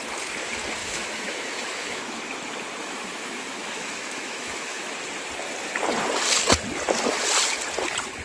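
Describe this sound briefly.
Shallow rocky river rushing over stones and small rapids: a steady rush of flowing water.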